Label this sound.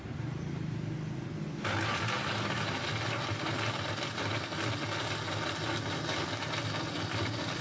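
blender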